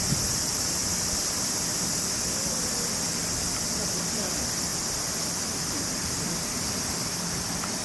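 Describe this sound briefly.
A steady, shrill chorus of insects.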